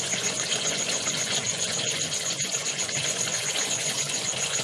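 Korma gravy simmering in a pan: a soft, steady hiss.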